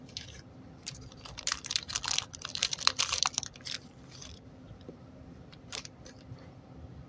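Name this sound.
plastic bag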